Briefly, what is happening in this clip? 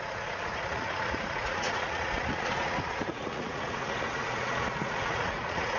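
2001 Peterbilt 387 semi tractor's Caterpillar C15 inline-six diesel idling steadily.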